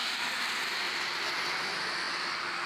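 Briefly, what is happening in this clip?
Wind and tyre noise from riding in a moving vehicle along a wet road.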